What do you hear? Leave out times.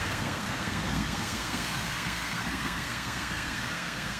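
Heavy rain pouring steadily, with gusts of wind rumbling on the microphone.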